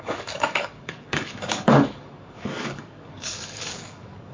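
Plastic jar handled and its lid worked off with small clicks and a sharp knock about two seconds in, then dry puffed rice mix (muri makha) rustling as it is tipped from the jar into a hand.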